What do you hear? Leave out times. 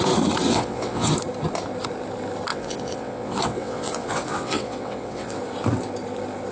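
Small clicks, taps and scrapes of hand tools and fingers working on a laptop motherboard.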